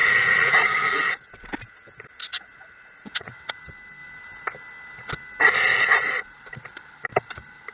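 CNC lathe turning an aluminium cylinder-liner blank, the cut giving a steady high whine that stops about a second in. Then the spindle stands still and only scattered clicks and ticks are heard, with one short noisy burst around six seconds in.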